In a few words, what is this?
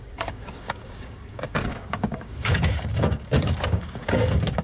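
tools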